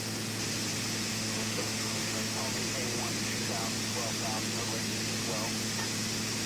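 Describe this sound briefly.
Steady drone of a private aircraft's engine and propeller heard inside the cockpit, loud and unchanging, with a constant hiss of cabin and air noise.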